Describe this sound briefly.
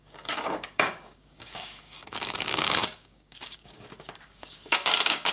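A deck of divination cards being shuffled by hand in repeated rustling bursts.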